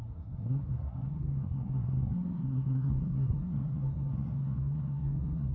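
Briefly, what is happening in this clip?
The 2.3-litre straight-six of a 1967 Mercedes-Benz 230 (W110), heard from inside the cabin while driving.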